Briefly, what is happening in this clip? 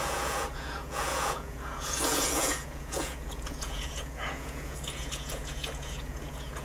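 A person slurping udon noodles from a small bowl: a few airy slurps in a row.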